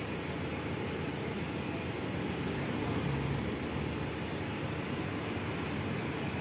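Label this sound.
background noise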